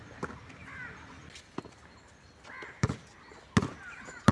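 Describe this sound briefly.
Basketball bouncing on a concrete court and players' footsteps, a run of sharp, irregular thuds.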